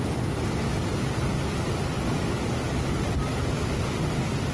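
Steady rushing noise, with a brief low thump about three and a half seconds in.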